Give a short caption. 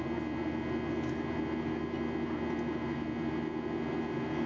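Steady cabin drone of a Boeing 737-800 in flight, heard from a window seat by the wing. Its CFM56-7B jet engines and the rushing airflow make a low, even roar with several steady tones over it.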